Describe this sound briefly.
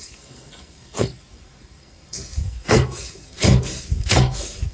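Slime being handled: a dark crunchy layer pressed and broken over soft slime gives a dense run of crackles, snaps and tearing sounds.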